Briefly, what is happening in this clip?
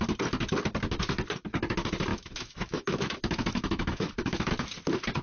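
Hammer and chisel knocking old tiles off a plasterboard wall.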